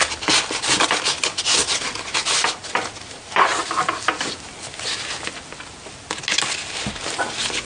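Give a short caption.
Paper pages and stiff card tags of a handmade junk journal being handled and flipped by hand: rustling with irregular sharp paper snaps and taps.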